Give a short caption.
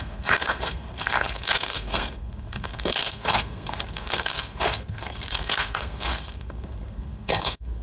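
Crunchy slime being squeezed and pressed by hand. First, a foam-bead (floam) slime gives a dense run of sharp crackles and pops.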